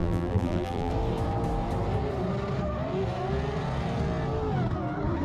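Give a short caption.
Drift car at full throttle, its engine revving up and down as it slides, with squealing tires.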